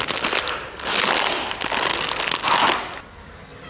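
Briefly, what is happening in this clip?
Plastic crisp packet crinkling and rustling as it is tipped up and pressed to the mouth.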